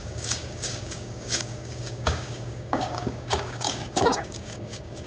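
Plastic cling wrap crinkling and crackling as it is handled and pressed down over a cutting board, with scattered small crackles and a few sharper taps.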